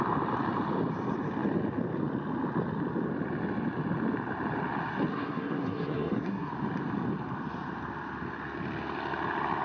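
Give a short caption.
De Havilland Mosquito's twin Rolls-Royce Merlin V12 engines droning in flight, a steady propeller hum that swells and fades slowly.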